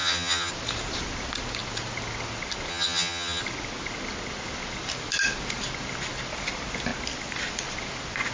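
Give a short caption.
Scattered small clicks and ticks of a small screwdriver and fingers working on a plastic cruise-control switch housing while its small screws are undone.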